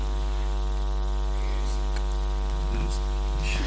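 Steady electrical hum, a low buzz with an even stack of overtones, holding at a constant level.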